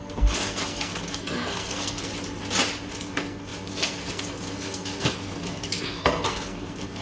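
Irregular clinks, knocks and clatter of kitchen items being handled.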